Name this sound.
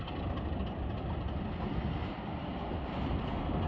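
diesel locomotive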